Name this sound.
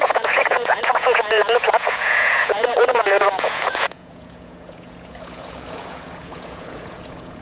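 radio voice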